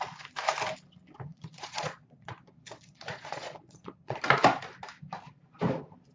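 Paper and foil-wrapped trading-card packs rustling and crinkling in irregular bursts as a hobby box is emptied, with a few light knocks as the packs are set down on the glass tabletop.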